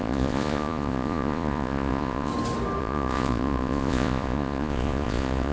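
Shinkansen platform ambience: a steady din of train and station noise, with faint hums that step between pitches.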